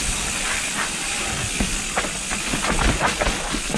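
Mountain bike rolling down a dirt singletrack: a steady hiss of tyres and rushing air, broken by scattered knocks and rattles from the bike over the rough trail. The knocks come more often in the last second or so.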